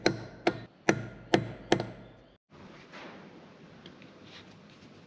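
Hammer striking metal at the end of a John Deere 6510's hydraulic steering cylinder during a seal rebuild. Six sharp blows, a bit over two a second, some with a brief metallic ring. They stop abruptly about two and a half seconds in, leaving faint hiss and a few light clicks.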